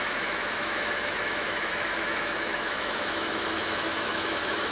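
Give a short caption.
A turbocharger-based two-stage micro gas turbine running steadily at constant speed. It makes a loud, even rush of combustion and airflow with a steady high whine over it.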